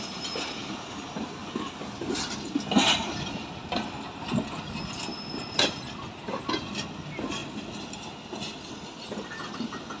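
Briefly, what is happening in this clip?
Pakistan Railways passenger coaches rolling past, their wheels clacking over rail joints with irregular metallic knocks through the train, over a steady rumble.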